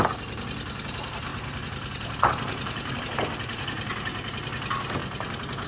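Small engine of a concrete mixer running steadily with a fast knocking rhythm while it mixes gravel concrete. A few sharp clanks of a shovel against a steel wheelbarrow cut through it.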